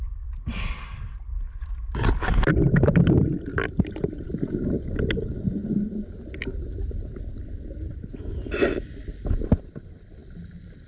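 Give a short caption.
Water gurgling and sloshing around a camera in the sea.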